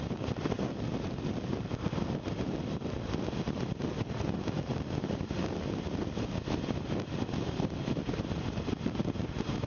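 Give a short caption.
BMW R1200RT motorcycle under way at about 40 mph.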